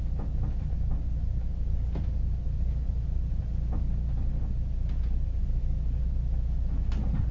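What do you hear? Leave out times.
Steady low drone of a ferry's engines and hull heard inside a passenger cabin at sea.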